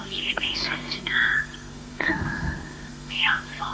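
A faint, whisper-like voice speaking in short snatches, over a steady low electrical hum, with one sharp click about two seconds in.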